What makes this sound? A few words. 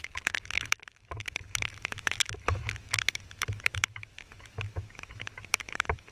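rain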